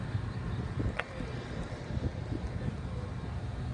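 Steady low rumble of a car ferry under way, mixed with wind buffeting the microphone.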